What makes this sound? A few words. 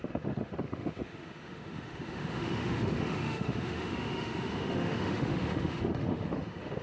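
vehicle engine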